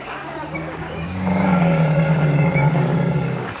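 Camel calling: one long, low-pitched call that swells loud about one and a half seconds in and cuts off just before the end. The rider takes it as a sign that the camel is angry.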